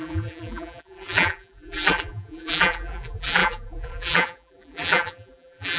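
Kitchen knife slicing through a white onion and knocking on a wooden cutting board, seven even cuts about one every three-quarters of a second, as the onion is thinly sliced.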